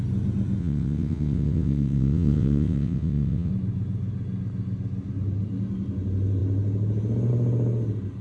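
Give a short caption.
Ford F-150's 5.0 V8 through a Roush cat-back exhaust, running with a deep note as the truck pulls away.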